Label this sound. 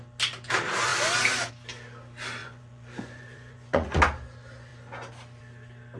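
drill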